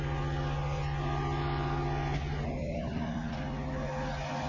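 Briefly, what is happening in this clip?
Engine-driven pressure washer running steadily, its engine note under an even hiss of spray.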